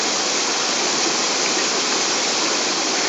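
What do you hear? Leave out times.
Steady rushing of a stream flowing over rocks.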